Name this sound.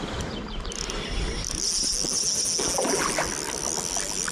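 fishing reel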